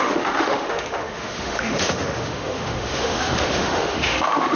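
Urethane bowling ball rolling down the lane with a steady low rumble, and a single sharp crack about two seconds in.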